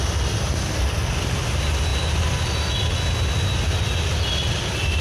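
Low, choppy outdoor rumble with no speech, with faint thin high tones appearing in the second half.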